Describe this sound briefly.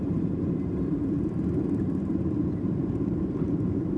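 Boeing 737's jet engines at takeoff thrust with rushing airflow, heard inside the passenger cabin during lift-off and climb-out: a steady, even low noise with a faint high tone above it.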